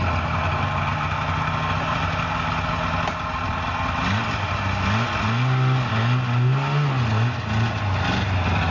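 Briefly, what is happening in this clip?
1995 Polaris Indy Trail 500 snowmobile's two-stroke engine running at low speed.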